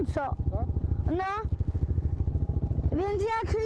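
Off-road motorcycle engines running on the move. A high engine note falls, then rises in pitch twice in the first second and a half, gives way to a low, uneven chugging for about a second and a half, and comes back near the end.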